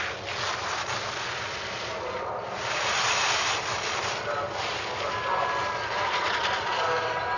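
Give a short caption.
Giant slalom skis carving turns on the race snow: a run of hissing, scraping swishes, one to each turn.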